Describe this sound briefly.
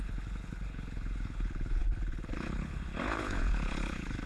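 Dirt bike engine running while being ridden, the revs repeatedly rising and falling with the throttle.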